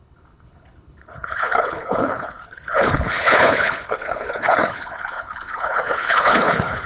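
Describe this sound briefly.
Pond water splashing and sloshing as a cast net full of thrashing rohu is hauled up and dragged through the shallows.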